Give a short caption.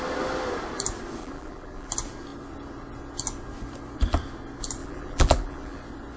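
Computer mouse and keyboard clicks: a dozen or so sharp, irregularly spaced clicks as commands are picked and objects selected in a CAD program.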